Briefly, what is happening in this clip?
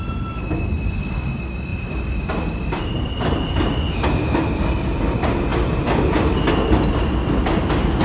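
R160A-1 subway train pulling out of an elevated station: its traction motors' whine climbs in steps as it accelerates.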